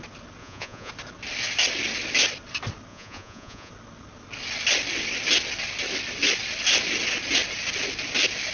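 1/32-scale slot car running on a wooden routed track: a small electric motor whirring and its guide rattling in the slot. A short run comes about 1.5 s in, then a steady run from about halfway, swelling in level about twice a second.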